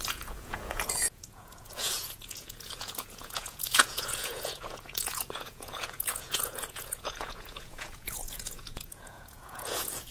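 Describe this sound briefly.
Close-miked eating of noodles: wet slurps, chewing and mouth smacks, dense with short clicks.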